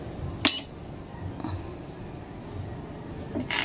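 A metal coin-timer box being handled: one sharp click or knock about two-thirds of a second in, then a short rustle near the end as the box is turned.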